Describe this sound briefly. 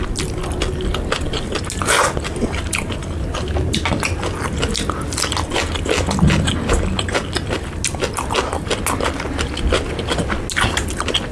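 Close-miked eating sounds: a person chewing a last mouthful of rice with lip smacks and wet mouth clicks, and licking curry off his fingers.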